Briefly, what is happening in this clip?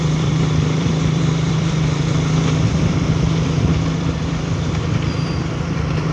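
Engine of the vehicle being ridden, running at a steady low hum at an even cruising pace, with road and wind noise heard from on board.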